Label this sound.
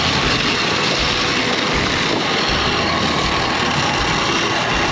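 sled brake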